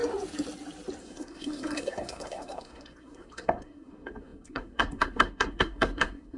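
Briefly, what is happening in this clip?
Kitchen faucet running water over a wire smoking rack in the sink, with some splashing.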